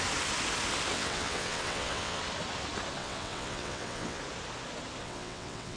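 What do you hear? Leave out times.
Steady rushing of a mountain stream's water.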